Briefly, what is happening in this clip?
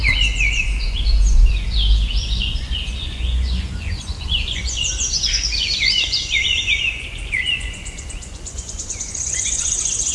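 Birds singing: many overlapping chirps and trills, with a faint low rumble underneath.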